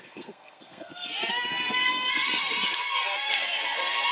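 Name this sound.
chanting group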